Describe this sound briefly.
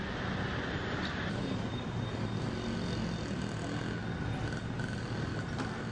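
Busy street ambience: steady traffic with engines running and indistinct voices of people nearby.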